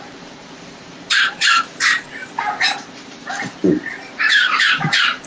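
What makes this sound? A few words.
dog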